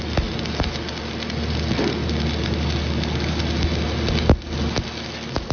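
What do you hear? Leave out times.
Shielded metal arc (stick) welding: the electrode's arc crackling and sizzling steadily with scattered pops, over a low steady hum.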